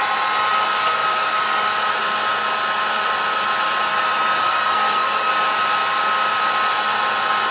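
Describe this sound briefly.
Electric heat gun running on its lowest setting, shrinking heat-shrink tubing onto a crimped cable lug: a steady blowing rush with a steady whine.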